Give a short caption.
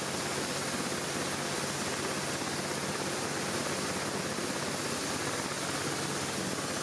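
BK 117 twin-turbine helicopter running on the ground with its rotors turning, a steady turbine whine and rotor noise as it waits on the pad before lift-off.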